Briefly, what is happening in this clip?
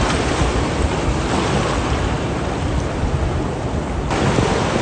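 Ocean surf breaking and washing ashore, with wind buffeting the microphone.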